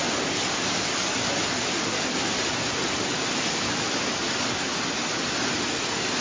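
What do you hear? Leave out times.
Tall waterfall plunging from a cliff into a pool: a steady, even rush of falling water.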